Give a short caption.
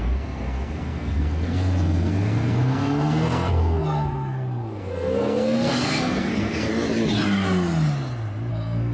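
Several cars pulling away and accelerating past one after another, each engine note rising as it revs and falling as it shifts gear or passes.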